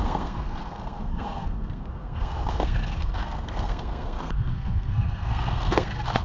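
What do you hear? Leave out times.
Toy-grade JMRC Bison RC monster truck driving over a loose gravel lot.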